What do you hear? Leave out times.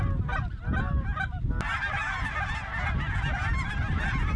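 A flock of geese honking and calling overhead, many overlapping calls at once, with wind rumbling on the microphone.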